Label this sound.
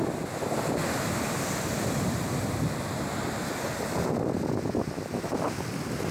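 ocean waves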